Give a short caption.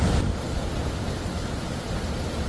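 Heavy tropical downpour: a steady rush of rain pouring onto roofs and pavement.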